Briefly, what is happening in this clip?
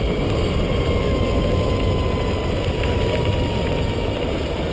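EZGO RXV golf cart driving along a paved cart path, heard from a camera mounted low on its side. A thin drive whine slides up and down in pitch with the cart's speed, over heavy wind rumble on the microphone.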